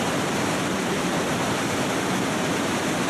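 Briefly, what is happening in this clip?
Fast whitewater river rushing over rocks, a steady, unbroken wash of water noise.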